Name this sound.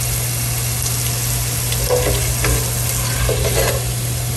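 frying oil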